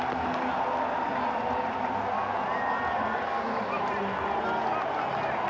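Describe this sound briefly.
Ballpark crowd cheering and applauding, a steady din of many voices that slowly fades a little.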